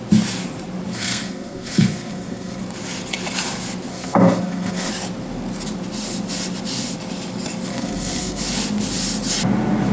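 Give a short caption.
Cloth rag rubbing over a turned walnut-root wooden cup in quick wiping strokes.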